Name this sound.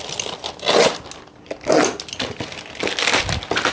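plastic bag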